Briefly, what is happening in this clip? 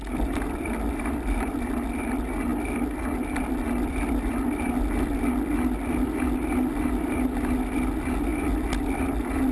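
Steady rush of wind and rolling mountain-bike noise on a dirt track, picked up by a camera mounted on the moving bike or rider, with a constant low rumble.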